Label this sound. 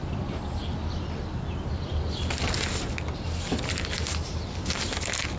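paper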